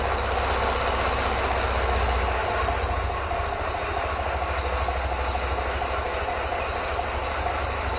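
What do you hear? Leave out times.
Narrowboat's engine running steadily as the boat motors through a low concrete culvert.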